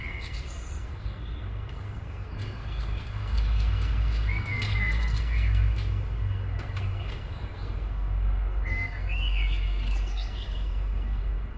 Inside a private garden at 6 a clock in the morning. The sounds of morning bords and the sounds from the street traffic of the nearby A40 highway.
In einem Privatgarten um 6 Uhr morgens. Der Klang der morgendlichen Vogelstimmen und der Klang des Verkehrs der naheliegenden Autobahn A40.
Projekt - Stadtklang//: Hörorte - topographic field recordings and social ambiences